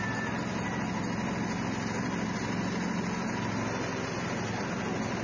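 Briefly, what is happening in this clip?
Soybean dehulling machine running steadily, splitting the beans and separating their skins.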